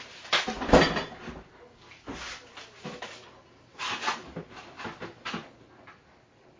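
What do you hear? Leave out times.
Irregular knocks and clunks of objects being handled in a kitchen, a dozen or so scattered through the stretch with quiet gaps between them.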